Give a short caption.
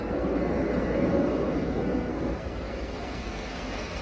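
Jet airliner flying overhead, a steady engine rumble.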